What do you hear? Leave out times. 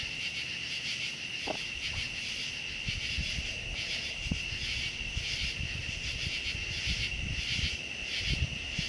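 Chorus of night insects: a steady high-pitched trill with a fast pulsing shimmer above it. Occasional low rumbles on the microphone.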